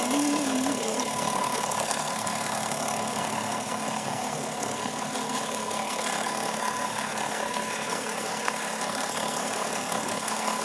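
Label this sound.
forge blower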